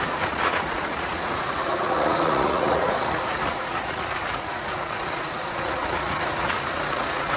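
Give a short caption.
Small single-cylinder engine of a Coleman BT200X mini bike running steadily under way, mixed with steady wind and road noise.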